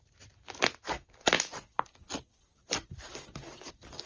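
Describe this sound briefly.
Glossy slime being mixed and worked by hand, giving a run of irregular sticky clicks, pops and crackles.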